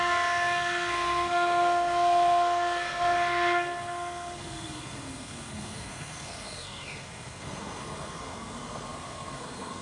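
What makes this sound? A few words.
CNC router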